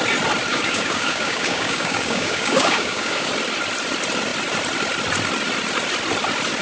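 Close-miked eating sounds: wet chewing and smacking of a full mouthful, and fingers squelching through oily curry and rice on the plate. One sharper click comes a little before two and a half seconds in.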